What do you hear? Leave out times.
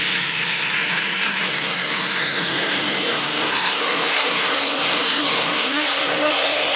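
Pulling tractor's BMW 535i inline-six engine running hard at high revs under load as it drags a weight-transfer sled. Its pitch holds steady.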